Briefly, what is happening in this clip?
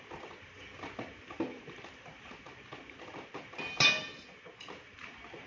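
Irregular clanks, scrapes and crackles of a metal pry bar working a cured fiberglass shade panel off its mold, with a few louder knocks scattered through.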